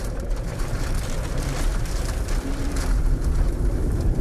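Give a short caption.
Rain and wind beating on a storm chaser's vehicle.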